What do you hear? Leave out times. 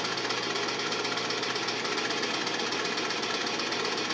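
Film projector running: a steady, rapid mechanical clatter that does not change.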